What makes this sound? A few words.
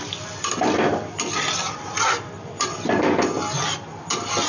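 spoon and pan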